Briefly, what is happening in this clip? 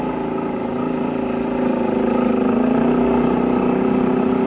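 Engine of the vehicle being ridden, running steadily along a dirt road, its pitch rising and falling slightly with the throttle.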